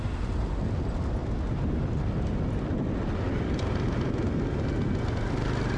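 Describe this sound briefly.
Small motorbike engine running while riding, with wind rushing over the microphone.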